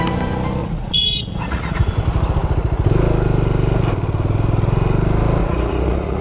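Bajaj Dominar 400's single-cylinder engine running as the motorcycle pulls away from a stop and rides slowly, getting louder and steadier about three seconds in. A brief high-pitched tone sounds about a second in.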